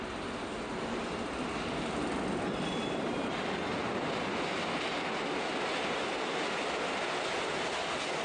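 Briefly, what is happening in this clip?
New York City Subway Q train running on the rails.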